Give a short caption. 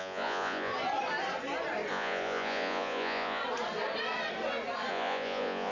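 Crowd chatter: many voices talking over one another in a bar room, with no one voice standing out.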